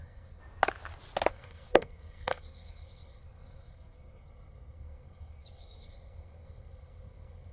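Songbirds singing in woodland, a series of short high trilled phrases repeating throughout, over a low steady rumble. About a second in comes a quick run of four sharp knocks, roughly half a second apart.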